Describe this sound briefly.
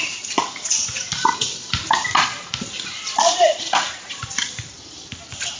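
One-wall handball rally: a small rubber ball is slapped by hand and smacks off the wall and the court in a quick, irregular series of sharp smacks.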